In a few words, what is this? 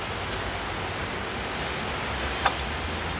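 background noise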